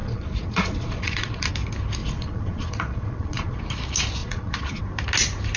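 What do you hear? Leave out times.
Small metal clicks and rattles as a shoulder strap's metal snap hooks are handled and clipped onto rings on a battery cable cutter, scattered through.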